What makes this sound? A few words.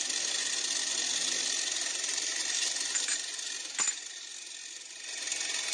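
milling machine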